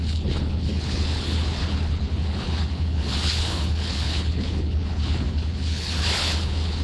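Sea waves washing, with wind buffeting the microphone as a steady low rumble underneath. The wash swells twice, about three and a half and six seconds in.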